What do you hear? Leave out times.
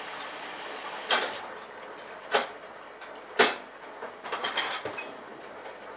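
Bosch Logixx WAS32461GB front-loading washing machine tumbling a small wet load early in its easy care wash, after it has sensed a mini load.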